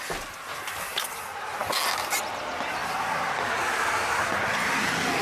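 A few clicks and footsteps of someone going out through a door, then the tyre noise of a passing road vehicle swelling over a few seconds.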